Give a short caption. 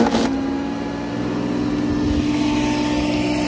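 Sun Joe electric mulcher running with a steady motor whine. Its pitch sags briefly several times as compost material is pushed down the chute with the plunger and loads the cutter.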